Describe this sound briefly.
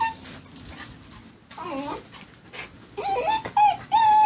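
West Highland white terrier whining: a string of short, high-pitched whimpers, some sliding up and down in pitch.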